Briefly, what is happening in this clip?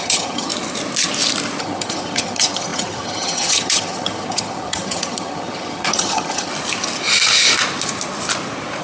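Pho takeout containers and packaging being handled: irregular plastic rustles and crinkles with sharp clicks.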